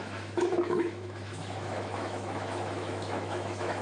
Washing machine 5 pause to drain
Various sections of washing machine cycle.